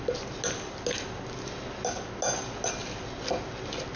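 A metal fork clinking and scraping against a casserole dish while stirring thick cream cheese with chopped green onions and cilantro. The clinks come as a string of about eight short taps at uneven spacing, roughly two a second.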